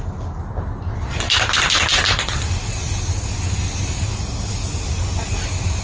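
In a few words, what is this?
spray can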